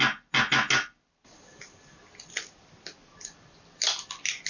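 A quick run of loud taps in the first second. Near the end comes a cluster of sharp clicks and cracks as a hen's egg is cracked open against a glass mixing bowl.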